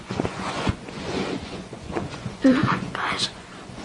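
A boy's breathy whispering and close rustling right at the phone's microphone, with a short hummed "mm" about two and a half seconds in.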